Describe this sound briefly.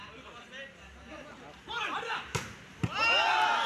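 Volleyball rally: several sharp hits of hands on the ball.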